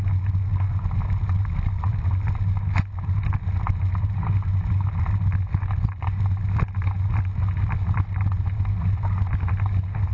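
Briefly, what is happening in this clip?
Wind buffeting the microphone of a mountain bike rider's camera, mixed with the rattle of the bike rolling down a rough dirt track.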